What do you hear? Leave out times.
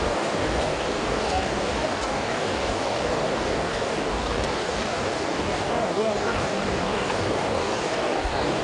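Indoor pool-hall ambience: steady splashing and churning water from freestyle swimmers racing, under a low murmur of spectators' voices.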